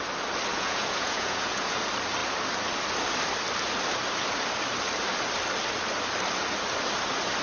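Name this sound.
river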